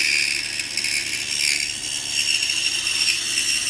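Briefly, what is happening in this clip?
Pegas scroll saw running and cutting through a thick wooden box blank, a steady high-pitched buzz from the reciprocating blade.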